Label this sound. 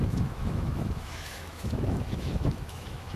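wind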